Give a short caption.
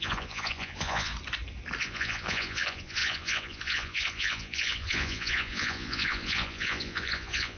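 Chihuahua lapping water from a stainless steel bowl.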